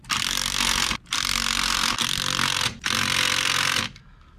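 Cordless impact driver hammering the six hub seal housing bolts on a school bus wheel hub, in four runs of about a second each. The bolts are being snugged down in a star pattern ahead of final torquing. The tool stops about four seconds in.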